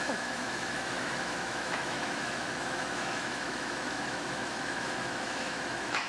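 Foam convoluter (eggcrate foam profile cutting machine) running steadily, a continuous mechanical rattle with a steady high whine. A few sharp clicks come near the end.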